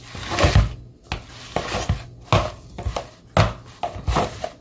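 Cooked purple yam being mashed by hand: irregular knocks of the mashing tool, about two a second, as the yam is worked down to a fine mash.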